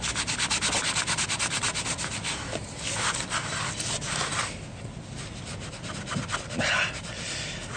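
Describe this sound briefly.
A Scotch-Brite pad scrubbing fast back and forth on a GY6 scooter's aluminium cylinder head to polish off old deposits.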